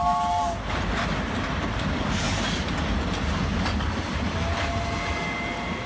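A Thai Pacific steam locomotive's whistle sounds a steady chord, breaks briefly and cuts off about half a second in. The train's carriages then roll past with a low rumble and wheels clacking over the rail joints, and a faint steady tone comes back near the end.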